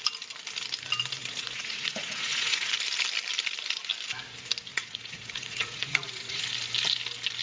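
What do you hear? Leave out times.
Slices of Spam sizzling in a hot oiled pan, with clinks and scrapes of a metal fork against the pan as they are turned and lifted out.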